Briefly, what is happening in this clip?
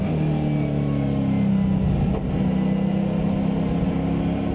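Holden V8 Supercar's V8 engine under hard racing load, heard from inside the stripped race-car cabin.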